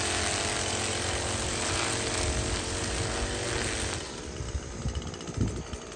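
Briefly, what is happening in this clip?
String trimmer running steadily, its line head cutting grass; the engine's pitch wavers slightly as it works.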